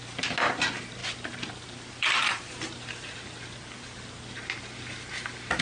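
A few sharp clacks and knocks of small hard items handled and set down on a cutting table, among them a rotary cutter laid down on the mat. The loudest come about half a second and two seconds in, with fainter ticks near the end, over a low steady hum.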